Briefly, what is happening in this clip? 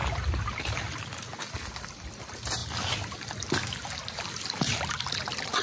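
Shallow creek trickling over stones, with wind buffeting the microphone as a low rumble, and a few sharp clicks scattered through.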